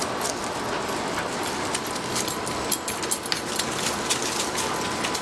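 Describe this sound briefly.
Puppies running and playing: the metal tags on their collars jingling in quick, irregular clinks, with rustling from their movement.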